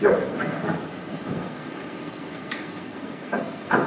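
Handling noise on a clip-on microphone: a loud rustling bump just after the start and another near the end, with faint clicks between.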